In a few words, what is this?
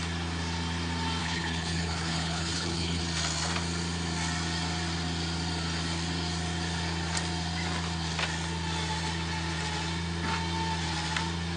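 track loader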